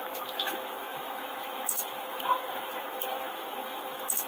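A few faint clicks of a computer mouse, two of them coming in quick pairs, over a low steady room hum.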